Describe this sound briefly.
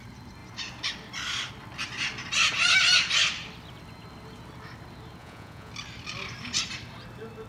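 A flock of feral parrots screeching in bursts of harsh calls.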